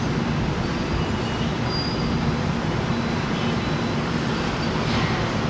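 Steady road-traffic noise from cars and motor scooters passing through a busy city intersection, a continuous even wash without any single standout event.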